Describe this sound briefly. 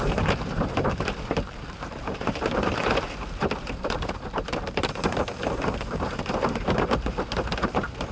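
Steady rain falling on a minivan's windshield and roof, heard from inside the cabin as a dense spatter of drops that swells and eases.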